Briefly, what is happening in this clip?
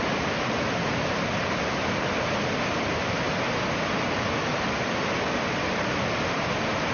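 Waterfall pouring as a curtain of water past the mouth of a rock cave, heard from just behind the falling water: a steady, loud rush of water.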